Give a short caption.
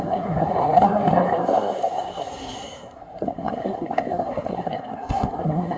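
Scuba diver breathing through a regulator underwater.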